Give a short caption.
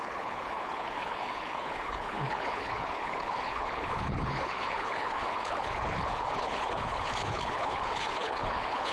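Shallow river water running over rocks, a steady rushing that slowly grows louder.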